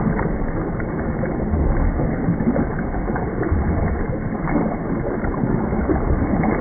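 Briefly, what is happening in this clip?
Pool water sloshing and lapping, with small splashes from a dog swimming.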